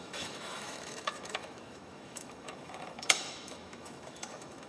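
Scattered light clicks and taps of plastic hoses, clips and fittings being handled in a car's engine bay, with one sharper click about three seconds in.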